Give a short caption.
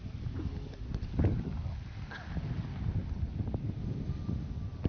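Wind buffeting a small action-camera microphone in a storm, a heavy low rumble that swells and eases in gusts.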